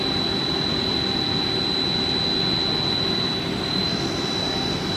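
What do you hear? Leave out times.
Running machinery of a twin-screw extrusion line for snack pellets.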